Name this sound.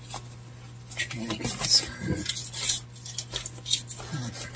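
ribbon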